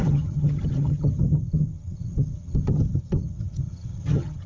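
A freshly caught smallmouth bass thrashing while it is unhooked in a plastic fishing kayak: irregular knocks and rattles against the hull and gear over a low rumble, with a sharp knock near the end.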